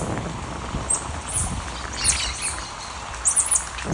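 Central American squirrel monkeys giving short, very high-pitched peeping calls that slide down in pitch, about eight in a row at roughly two a second, over faint background noise.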